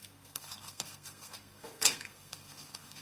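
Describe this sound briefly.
Playing cards being handled on a table.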